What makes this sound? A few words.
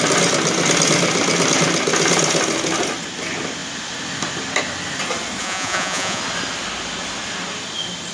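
sewing machine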